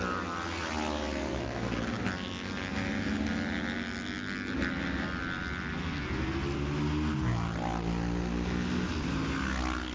Jacksons Ln, Scarborough, UK - Gold Cup 2020 ...
Gold Cup 2020 ... Twins practice ... dpas sandwich box to MixPre3 ...
11 September, 09:32